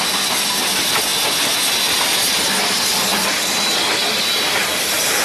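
NZR KA-class 4-8-4 steam locomotive KA 945 running past close by, followed by its passenger carriages rolling past on the rails.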